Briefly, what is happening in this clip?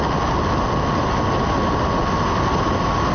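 Small aircraft's engine and propeller running steadily, heard from on board as a loud, even drone with one constant high whine over it.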